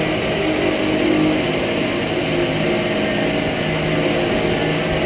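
Propane burner under a cast iron lead-melting pot, running with a steady rushing noise and a low, even hum.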